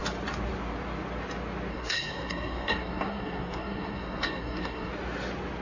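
A few scattered sharp metallic clicks and clinks from a half-inch ratchet and the brake caliper bracket being worked loose, the loudest about two seconds in, over a steady low hum.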